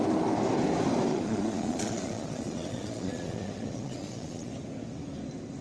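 A heavy vehicle passes close by on a city street. Its noise peaks about half a second in and fades away, and a steady low hum comes in near the end.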